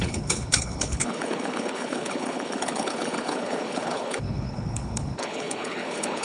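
Coleman 530 stove's hand pump being worked to pressurise the fuel tank: faint, repeated clicks from the plunger strokes.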